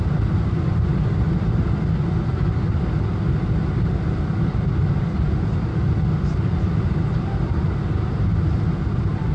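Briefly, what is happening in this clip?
Steady engine and airflow noise inside the cabin of a Boeing 747-400 descending on approach to land: mostly deep noise with a few faint steady engine tones above it, unchanging throughout.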